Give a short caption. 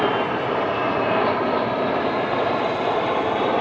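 Avro Vulcan XH558's four Rolls-Royce Olympus turbojets heard as the delta-wing bomber flies past.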